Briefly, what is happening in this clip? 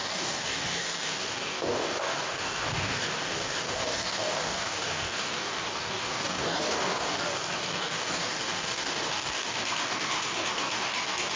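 Street-performance robot's extending-leg mechanism running, a steady motor hum with a faint whine that shifts in pitch.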